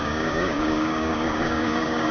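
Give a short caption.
2019 KTM 150 XC-W two-stroke dirt bike engine running along a trail.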